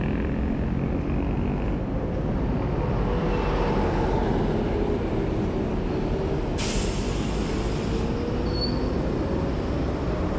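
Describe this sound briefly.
Heavy city road traffic, with buses and trucks running alongside, over a steady low wind rumble on the microphone of a moving scooter.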